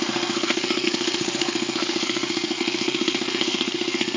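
Small four-stroke petrol engine of a gauge 1 model locomotive running steadily, with an even, rapid firing beat.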